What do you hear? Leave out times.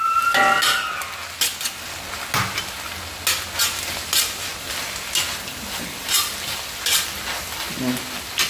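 Food being stir-fried in a pan over a steady low sizzle, with a spatula knocking and scraping against the pan in quick, irregular clacks.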